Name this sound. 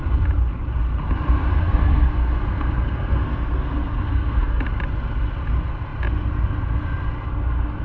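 motorcycle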